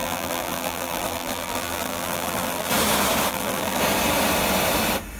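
100,000 BTU high-pressure propane wok burner running at full flame, a steady loud rush of burning gas. About five seconds in it is turned down to idle and the sound drops suddenly to a much softer rush.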